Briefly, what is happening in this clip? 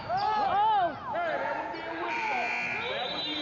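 Basketball game in a gym: the ball bouncing on the hardwood floor, sneaker squeaks and spectators' voices echoing in the hall.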